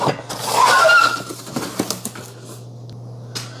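Large cardboard box being cut open and handled: a loud scraping rasp of cardboard with a slight squeak about half a second in, then light knocks and rustles as the flaps are opened.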